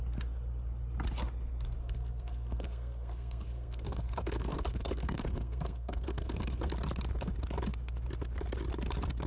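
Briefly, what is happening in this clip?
Typing on a computer keyboard.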